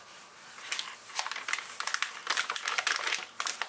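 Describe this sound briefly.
Crackling, rustling and scratching of a thin sheet of pressure-sensitive wood veneer as hands handle it and rub it down onto a wooden cabinet panel, coming in uneven bouts.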